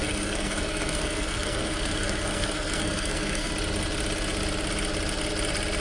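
Jack F4 industrial lockstitch sewing machine running steadily as it stitches denim at a short stitch-length setting (2), then stopping near the end.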